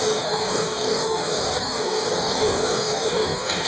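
Steady hiss and hum of a glassblowing bench: a hand torch's gas flame hissing while the glass lathe runs, with one steady mid-pitched tone throughout.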